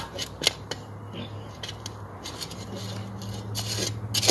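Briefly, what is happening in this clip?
Steel shovel digging into gravelly ground: irregular sharp metallic clinks and scrapes as the blade strikes stones and grit.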